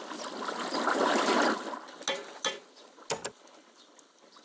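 Potato pieces deep-frying in a large pot of hot oil while being stirred, a loud crackling sizzle that fades after about two seconds. Three sharp metal clinks follow, a little over a second apart.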